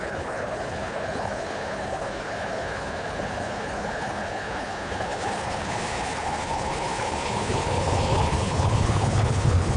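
Cinematic sound-design riser: a steady noisy wash with faint tones that slowly climb in pitch. A low rumble swells in near the end.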